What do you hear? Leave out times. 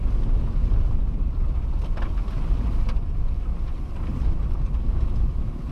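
Vehicle driving on a rough dirt road, heard from inside the cabin: a steady low rumble of engine and tyres, with occasional knocks and rattles.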